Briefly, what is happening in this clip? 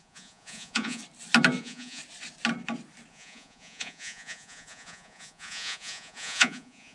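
An acid brush scrubbing sealer onto the bare wood of a model airplane's engine box. It makes irregular rubbing strokes.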